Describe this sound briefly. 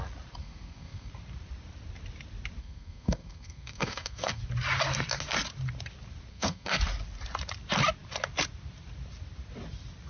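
Pink cool whip slime being poked, pressed and kneaded by hand, giving irregular sharp crackles and pops.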